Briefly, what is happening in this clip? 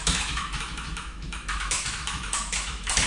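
Typing on a computer keyboard: a fast, uneven run of keystrokes.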